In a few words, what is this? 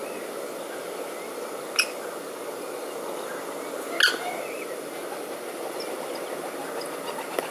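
kestrel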